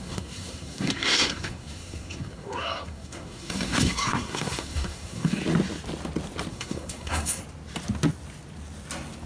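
A cat gives one short meow about a third of the way in, its pitch rising and falling, amid intermittent brief scuffing and rustling noises.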